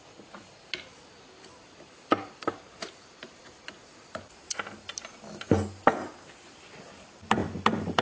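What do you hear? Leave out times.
Metal hand tools knocking, tapping and scraping on old engine parts.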